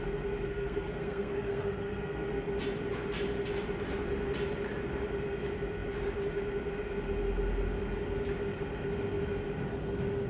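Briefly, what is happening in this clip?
A steady mechanical hum with one strong held mid-low tone, over faint rustling of cloth as the bed linens are handled.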